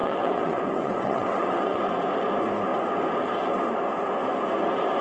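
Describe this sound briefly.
Yaesu FRG-8800 shortwave receiver tuned to 10140 kHz, its loudspeaker giving a steady, heavily noisy and garbled signal: an intermodulation product of a Chinese shortwave broadcast, buried in static.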